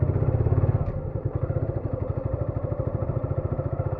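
Single motorcycle engine running with a fast, even firing beat as the bike pulls away from the fuel pump.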